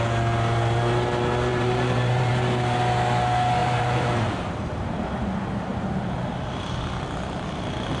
Park Ave, Baltimore, MD, USA - Leaf blower and traffic
A recording of someone using a leaf blower nearby as well as the sounds of local traffic. Recorded using the onboard H4n condensor microphones.